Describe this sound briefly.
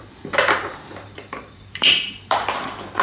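Hard plastic toy pieces and the lid of a shape-sorter toy house knocking and rattling as they are handled: irregular clatters.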